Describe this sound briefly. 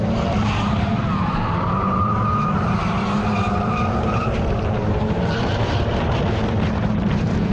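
Drift car engine revving hard, its revs rising and falling continuously, with tyres squealing and skidding as the car slides through the corners.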